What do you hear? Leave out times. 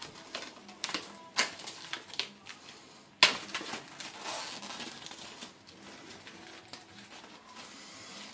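Plastic shrink wrap being picked at, torn open and peeled off a Blu-ray case.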